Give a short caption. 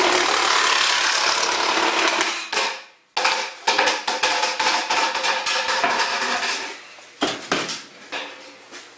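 A few short knocks and clatters of the plastic pipe being handled.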